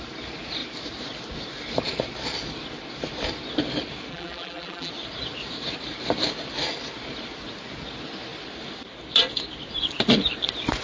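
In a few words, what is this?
knocks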